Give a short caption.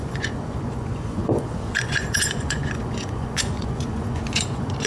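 Scattered clicks and knocks of small metal engine parts being handled.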